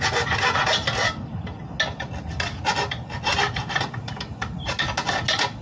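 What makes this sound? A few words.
file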